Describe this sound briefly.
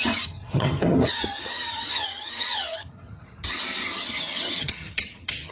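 Woodworking hand- and power-tool sounds in quick succession: a few sharp knocks on wood.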